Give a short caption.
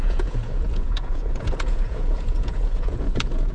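An off-road vehicle crawling at walking pace over a bumpy, rocky dirt trail, heard from inside the cabin. A steady low engine and tyre rumble runs under frequent knocks and rattles as it goes over bumps.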